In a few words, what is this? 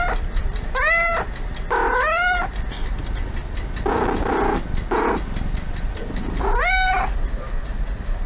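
cat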